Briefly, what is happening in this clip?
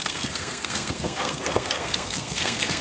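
A herd of goats in a pen, bleating.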